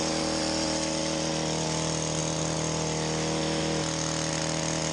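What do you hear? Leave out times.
Petrol hedge trimmer running at steady high revs while trimming a beech hedge.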